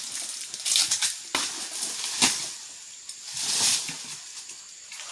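Crackling and rustling of dry oil palm fronds as they are hooked, cut and dragged down with a long-pole sickle, in several sudden bursts.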